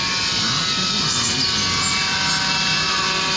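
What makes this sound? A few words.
RC airplane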